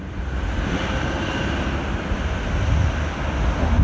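Railway train running at a distance: a steady low rumble that slowly grows louder.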